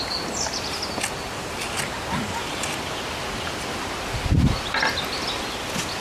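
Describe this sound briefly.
Hook knife cutting into the bowl of a wooden spoon.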